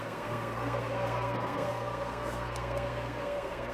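Steady low hum with a light scratching haze of a graphite pencil drawn along paper as a smooth curve is traced.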